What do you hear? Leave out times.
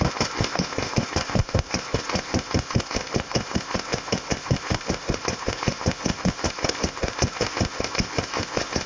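Lister stationary engine running steadily, a regular even beat of firing strokes.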